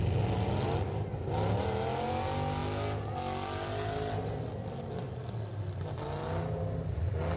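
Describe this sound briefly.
Full-size pickup truck engines revving hard in a demolition derby, pitch rising and falling again and again as the drivers throttle up to push and ram. A few sharp knocks of trucks colliding break through the engine noise.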